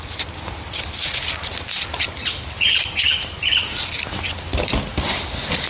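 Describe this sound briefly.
Banana leaves being handled and trimmed with scissors: faint rustling, snips and a few sharp clicks. Small birds chirp now and then in the background.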